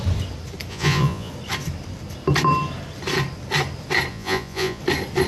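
Threaded steel retaining ring on a Caterpillar 933C steering clutch hub being spun off by hand: faint metal-on-metal scraping of the threads with scattered small clicks, and one sharper metallic click with a brief ring about two and a half seconds in.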